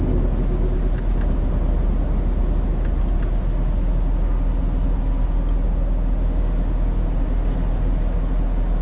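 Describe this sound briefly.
Heavy truck driving along, a steady low engine drone and road rumble.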